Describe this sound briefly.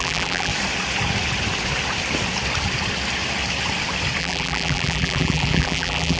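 Small woodland stream trickling and flowing steadily over rocks.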